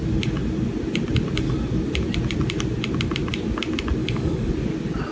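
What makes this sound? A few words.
remote control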